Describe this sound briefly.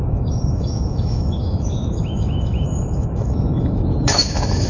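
Steady low wind rumble on the microphone with small birds singing short high notes.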